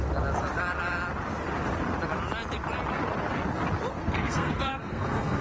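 Steady rush of wind over the microphone with engine and road noise, heard from the roof of a moving Isuzu Elf minibus.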